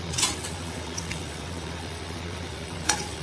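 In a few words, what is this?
ladle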